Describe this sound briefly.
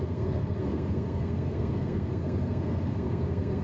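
Tugboat's diesel engine running at a steady low rumble.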